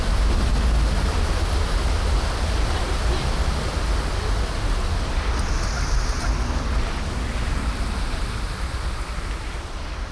luxembourg, city park, fountains
Standing on a wooden bridge between two fountains. The sound of the water spraying and floating, nearby two old men feeding the ducks are talking, the ducks cackle two bicycles cross the wooden bridge.
international city scapes - topographic field recordings and social ambiences